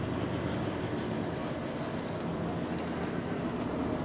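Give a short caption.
Mercedes-Benz Citaro C2 Hybrid city bus standing still with its diesel engine idling, a steady hum.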